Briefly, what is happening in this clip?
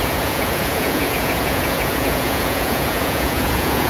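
Shallow rocky stream rushing steadily over boulders and small cascades. Faint high bird chirps come in brief quick runs several times over the water noise.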